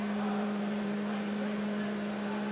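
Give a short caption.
Steady mechanical hum with one constant low tone and faint overtones, unchanging throughout.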